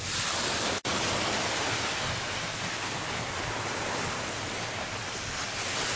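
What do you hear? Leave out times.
Small waves breaking on a sandy beach.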